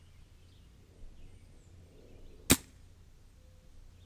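A single sharp snap about two and a half seconds in: a shot from a spring-powered VSR-10 airsoft sniper rifle fitted with a suppressor. A low wind rumble lies underneath.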